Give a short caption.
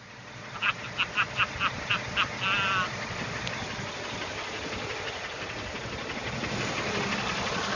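Kenworth utility truck's diesel engine idling steadily with a low throb.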